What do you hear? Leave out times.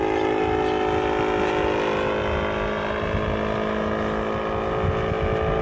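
The engine and propeller of a radio-controlled 1:6 scale Fieseler Storch model, heard in flight as a steady drone.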